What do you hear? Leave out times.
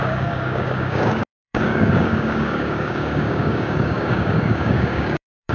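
A vehicle's engine runs steadily at low road speed, with road and wind noise.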